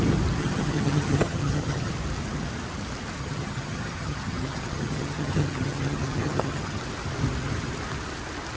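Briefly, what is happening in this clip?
Heavy rainstorm recorded on phones.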